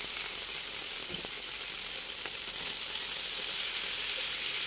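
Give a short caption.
Food frying in a frying pan, a steady sizzle with a few light knocks of a utensil against the pan.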